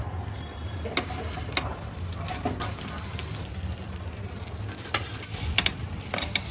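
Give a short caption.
Banana-leaf-wrapped fish parcels sizzling on a hot griddle and frying pan, with sharp clicks and scrapes of a metal slotted spatula against the pans as the parcels are turned and lifted.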